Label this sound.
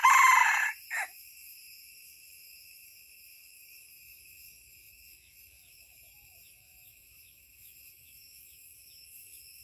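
rooster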